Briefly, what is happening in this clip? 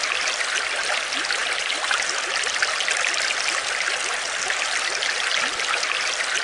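Aquarium aeration: a continuous stream of air bubbles rising through the tank water and breaking at the surface, a steady fine bubbling with no change.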